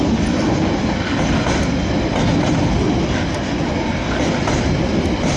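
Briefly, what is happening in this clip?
Freight container wagons rolling past, their wheels clattering over the rail joints in a steady repeating rhythm over a heavy rumble.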